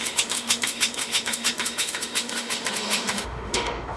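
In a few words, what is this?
hydraulic press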